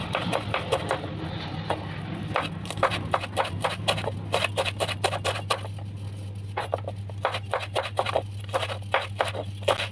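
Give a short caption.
Kitchen knife slicing green chilies on a wooden cutting board: runs of quick, crisp taps as the blade strikes the board, with short pauses between runs, over a steady low hum.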